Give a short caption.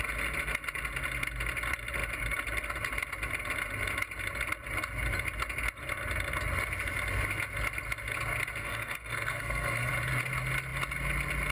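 Dirt-track stock car's engine running hard, heard from inside the cockpit, its pitch rising and falling as the driver gets on and off the throttle, over a heavy low rumble.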